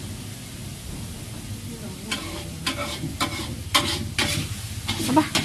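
Metal spatula scraping and clanking against a steel wok while stirring a spice paste frying over a wood fire, with a low sizzle underneath. The irregular scraping strokes start about two seconds in, a few each second.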